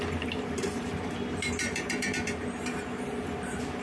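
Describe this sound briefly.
Steel slotted spoon clinking and knocking against a pan of frying oil and a plate as fried pakodas are lifted out.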